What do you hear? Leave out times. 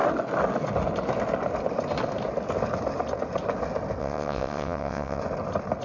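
Skateboard wheels rolling over stone paving tiles, a steady rumble.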